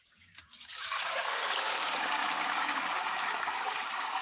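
Rinse water draining through the holes of a perforated steel colander and splashing into a bowl of water below, a steady pour that starts about half a second in after a brief click.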